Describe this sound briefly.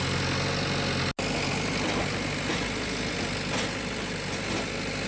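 Heavy-machine engine sound idling steadily, a looped recording standing in for a JCB backhoe loader.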